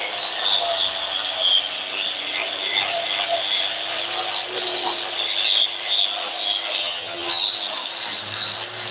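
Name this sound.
power tool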